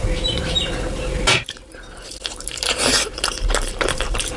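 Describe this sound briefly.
Close-miked chewing and biting of meat and rice eaten by hand, with irregular wet mouth clicks and crunches, over a faint steady hum.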